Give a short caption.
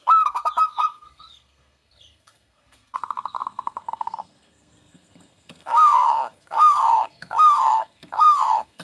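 Zebra dove (perkutut) cooing.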